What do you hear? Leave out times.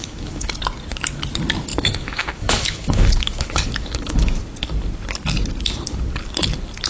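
Gum chewed close to the microphone: irregular wet smacks and clicks.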